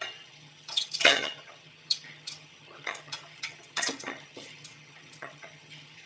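Metal cookware being handled on the stove: a series of short clinks and knocks, the loudest about a second in, over a steady low hum.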